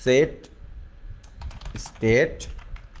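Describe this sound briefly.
Typing on a computer keyboard: a scatter of separate key clicks.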